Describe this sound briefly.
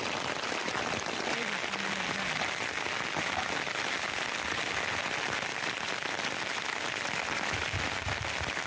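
Steady rain falling: a continuous, even hiss of pattering drops that does not let up.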